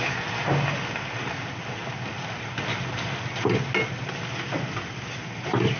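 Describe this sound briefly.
Pork pieces simmering and sizzling in a nonstick pan, with a few clatters and knocks of the glass lid coming off and a wooden spatula striking the pan while stirring.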